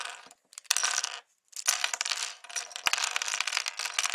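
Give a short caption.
Plastic pieces of a V-Cube 5 (5x5) puzzle clicking and clattering onto a table as its layers are turned and the cube falls apart. The clatter comes in several bursts with brief pauses between them.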